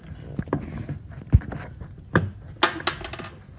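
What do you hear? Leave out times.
Hands working loose the plastic interior corner trim panel behind an Isuzu D-Max door mirror: scattered light clicks and knocks of hard plastic.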